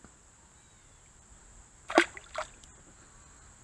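A small sunfish released back into the pond with a splash about two seconds in, followed a moment later by a second, smaller splash.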